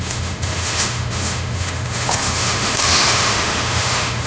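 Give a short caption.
Two Norfolk terriers tearing and chewing at cardboard boxes and paper packaging.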